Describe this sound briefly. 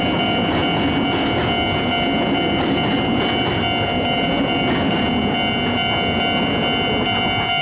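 Freight train of Hoki 10000 coal hopper wagons rolling past and away.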